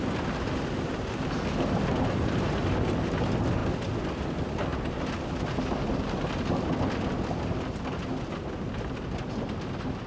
Digulleville, France - Semaphore
Wind and rain inside the semaphore (windows closed), Zoom H6
12 January 2017